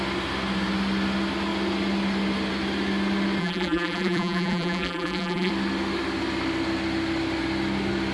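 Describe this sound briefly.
Engine of a 70-tonne mobile boat hoist (travel lift) running steadily while it carries a sailboat in its slings.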